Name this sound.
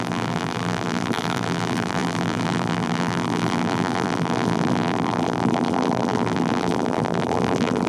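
ambient noise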